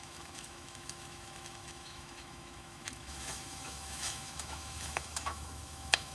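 Vegetables sizzling in a wok over a wood-burning camp stove. From about halfway in, a utensil scrapes and clacks against the metal pan as they are stirred.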